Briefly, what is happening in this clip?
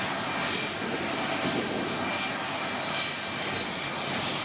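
C-130 Hercules' four Allison T56 turboprop engines running on the ground.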